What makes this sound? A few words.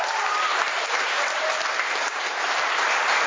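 audience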